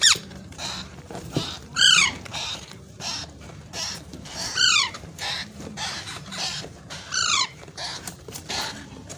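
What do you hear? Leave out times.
Green parakeet chicks calling.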